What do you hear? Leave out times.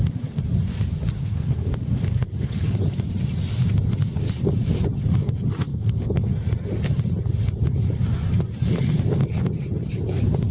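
Wind buffeting the microphone: a low rumble that rises and falls in gusts.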